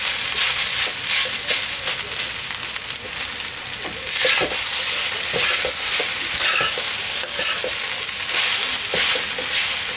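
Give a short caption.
Glutinous rice stir-frying in a steel wok: a steady sizzle with the repeated scrape and clack of a metal spatula against the wok as the rice is tossed.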